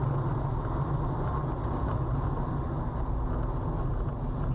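Steady low rumble of a car driving at highway speed, engine and road noise heard from inside the cabin, with a brief click near the end.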